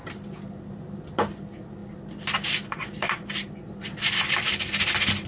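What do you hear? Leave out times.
Kitchen knife cutting fried chicken thighs on a paper plate and lifting them from a plastic container.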